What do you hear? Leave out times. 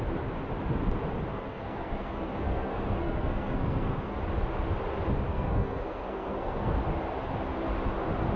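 Lockheed CC-130H Hercules' four Allison T56 turboprop engines running as the aircraft taxis, a steady propeller drone with a low rumble.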